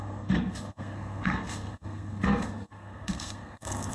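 Three sharp knocks about a second apart over a low steady hum, then a stretch of hiss near the end.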